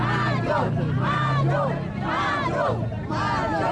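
Crowd of protesters chanting a slogan in unison, loud voices rising and falling in a quick repeated rhythm of about two shouts a second.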